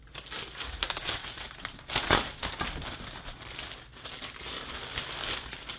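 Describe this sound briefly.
Pink plastic anti-static bag crinkling and rustling as a TV circuit board is pulled out of it, with sharp crackles.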